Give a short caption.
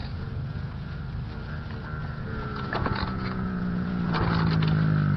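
125cc pit bike engine running.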